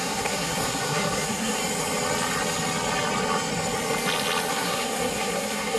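Steady engine drone, running evenly with no change in speed.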